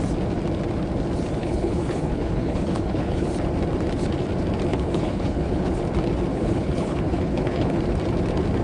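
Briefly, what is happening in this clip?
Classroom ambience track: a steady low rumble of background noise with a few faint clicks.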